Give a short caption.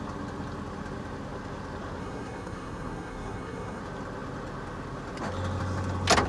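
Tow truck running down the road with a vehicle on its wheel lift: a steady engine and road drone whose pitch steps up and down a few times, with scattered rattles and clanks from the towing gear.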